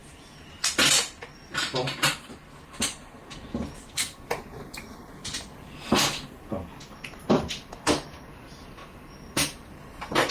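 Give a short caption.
Mahjong tiles clacking on the table as players draw and discard.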